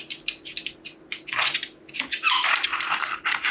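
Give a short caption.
White-bellied caiques chirping and squawking in quick, high-pitched bursts, with a few knocks on a tabletop.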